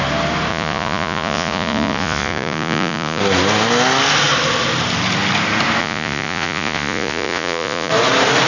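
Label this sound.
car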